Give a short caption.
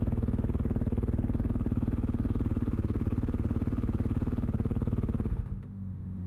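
Dirt bike engine running while ridden, its note rising and falling with the throttle, with rattling from the bike over rough ground.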